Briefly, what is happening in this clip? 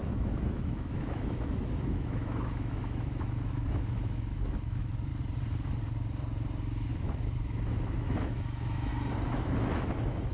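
Motorcycle riding along at a steady pace, its engine drone mixed with wind rushing over the microphone, with a few brief louder gusts of wind or road noise.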